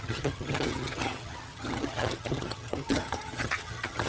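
Scattered light taps and rustles of planner supplies being handled and set down on a desk, over a low steady hum.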